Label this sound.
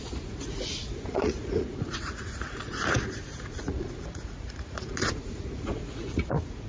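binder sleeve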